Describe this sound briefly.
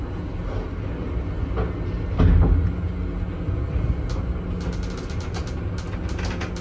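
1990s ZREMB passenger elevator car running down the shaft, a steady low rumble and hum.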